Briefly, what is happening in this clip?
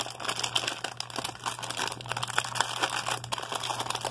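Thin plastic packaging crinkling and rustling as hands cut and pull it open.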